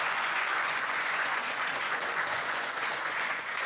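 A congregation applauding: many people clapping at once, a dense steady patter that starts to thin out near the end.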